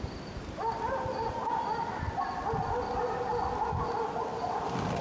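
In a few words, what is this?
gunshot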